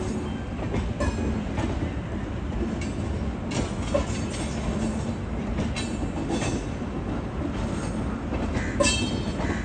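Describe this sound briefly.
Passenger train running on the rails: a steady low rumble with frequent sharp clicks and knocks from the wheels and couplings.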